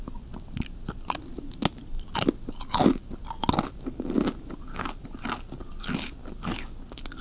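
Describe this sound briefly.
Close-miked ASMR chewing of crunchy food: an irregular, continuous run of crisp crunches and bites.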